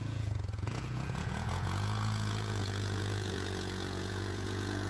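ATV (quad bike) engine revving up about a second in and held at high revs while the quad pushes through deep mud and water, with mud and water splashing.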